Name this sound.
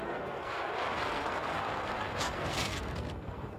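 vehicle wind noise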